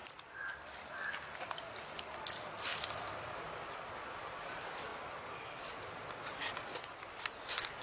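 Small kitchen knife clicking and scraping against a wooden board as garlic cloves are peeled and cut by hand, a few sharp taps standing out near the end. Behind it insects chirr steadily, swelling louder a few times.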